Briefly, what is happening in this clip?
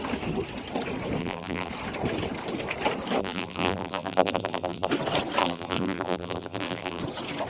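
Water splashing and lapping against the hull of a small boat moving over choppy lake water, an irregular steady wash with many small slaps.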